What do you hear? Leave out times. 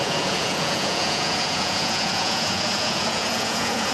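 Steady, loud machine noise.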